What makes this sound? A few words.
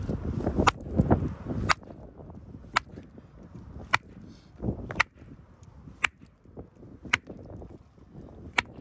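rock hammer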